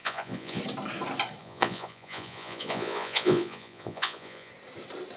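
Irregular light clicks, taps and knocks in a small room as people move about and pick up electric guitars and gear, with the sharpest clicks about one and a half seconds in and around three and a half seconds in.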